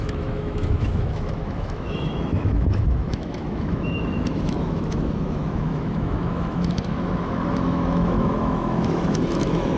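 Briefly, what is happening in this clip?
Street traffic.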